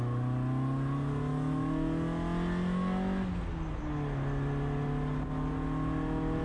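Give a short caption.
Mazda Miata's four-cylinder engine pulling away from idle and accelerating through the gears of its manual gearbox: the pitch climbs in each gear and drops sharply at three upshifts.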